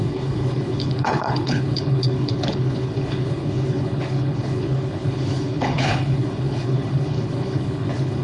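Metal pots and dishes clattering as they are handled: a quick run of clinks and knocks about a second in, and one louder metallic clang with a short ring about five and a half seconds in, over a steady low hum.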